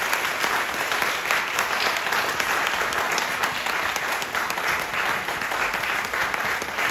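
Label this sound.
applause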